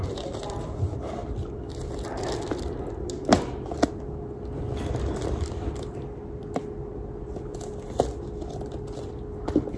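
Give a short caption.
Plastic wrap on a MacBook Air box being torn and crinkled by hand, with scattered light taps and clicks.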